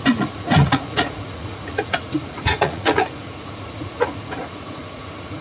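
Pressure cooker lid being fitted and twisted shut on the metal pot: a string of sharp, irregular metal clicks and knocks through the first three seconds, with one more a little after four seconds.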